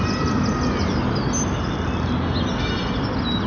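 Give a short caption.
Steady outdoor background noise with small birds calling.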